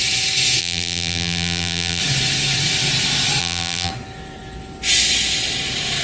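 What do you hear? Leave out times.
Aerosol can of Great Stuff polyurethane expanding foam dispensing through its straw nozzle.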